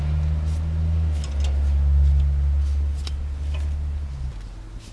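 A steady low hum that cuts off about four and a half seconds in, with scattered light metal clicks and taps of a tool working at the brake caliper to push the piston back.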